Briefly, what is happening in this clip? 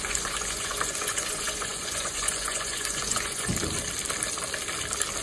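Oil sizzling and crackling steadily around a whole dove frying in a pot.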